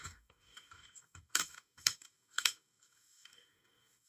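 Small plastic clicks and taps from a Playmobil toy motorcycle being handled and rolled on a tabletop, with three sharper clicks about half a second apart midway.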